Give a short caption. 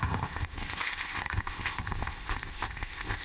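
Wind buffeting a GoPro's microphone and water rushing and splashing under a windsurf board at speed.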